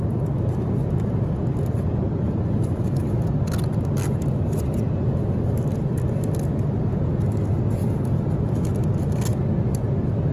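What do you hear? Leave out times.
Steady low drone of an airliner cabin in flight.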